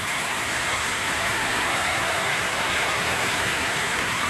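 Water pouring over a concrete weir into the river, a loud, steady rush with no let-up.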